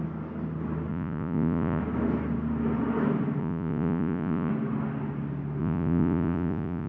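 A steady low machine hum runs throughout, holding a few pitches that shift slightly now and then.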